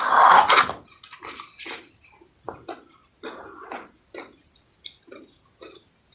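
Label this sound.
chewing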